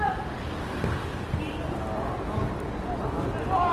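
Voices on an open football pitch, with a single dull thud about a second in: a football being struck for a free kick.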